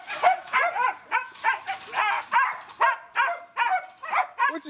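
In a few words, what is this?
puppy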